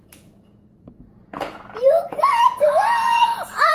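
A young girl's high-pitched, drawn-out wordless exclamation of excitement, starting about one and a half seconds in after a near-silent pause broken by a faint click or two.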